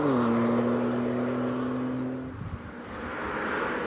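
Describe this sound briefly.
2021 BMW M4 Coupe prototype's twin-turbo straight-six accelerating hard past the track several times. The engine note climbs through each gear and drops sharply at quick upshifts.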